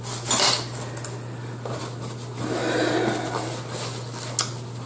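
A paper napkin rustling softly as it wipes the mouth and hands, with a sharp click about half a second in and another short click near the end, over a low steady hum.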